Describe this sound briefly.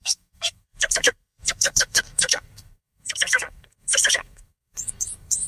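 Squirrel monkey calls.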